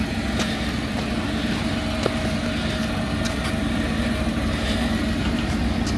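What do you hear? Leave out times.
Off-road vehicle's engine running with a steady low hum, with a few faint clicks.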